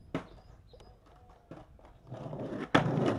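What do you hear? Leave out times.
Skateboard rolling on hard ground after a few light clacks.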